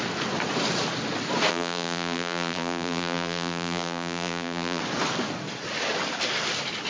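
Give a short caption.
Water rushing and splashing along the hull of a sailboat under sail, with wind blowing on the microphone. It is an uneven rush that swells in surges.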